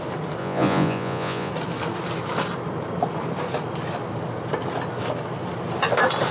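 Rummaging through trash in a dumpster: scattered clicks, knocks and rustling as bags and kitchen items are shifted, with the loudest cluster about five and a half seconds in.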